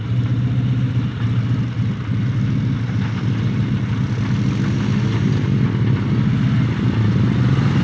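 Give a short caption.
Percival Provost T1's Alvis Leonides nine-cylinder radial engine running at low taxiing power, a steady low drone that grows louder as the aircraft taxis closer.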